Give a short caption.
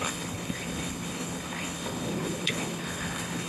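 Outdoor ambience: a steady low hum and a steady high insect drone, with faint short bird chirps.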